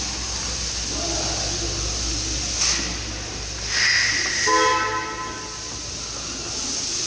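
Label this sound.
car horn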